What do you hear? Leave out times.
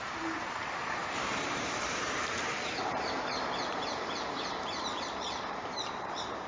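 Steady hum of city traffic.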